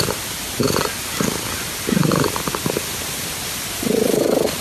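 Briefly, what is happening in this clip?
Calico cat purring softly as it is scratched under the chin and on the head, a sign of contentment.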